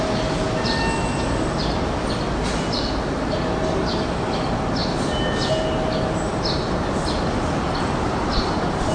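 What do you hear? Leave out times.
Steady noise of a Hanshin 5500 series electric train heard from the front of the car.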